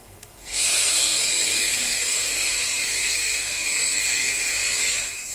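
A steady hiss that starts abruptly just under a second in and cuts off about five seconds later.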